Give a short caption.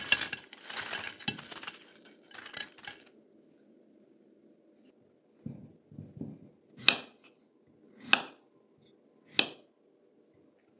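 Kitchen knife cutting peeled raw potatoes into chunks on a wooden cutting board.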